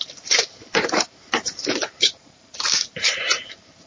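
Bubble wrap and plastic packaging crinkling and crackling as it is handled and unwrapped, in faint, scattered, irregular bursts.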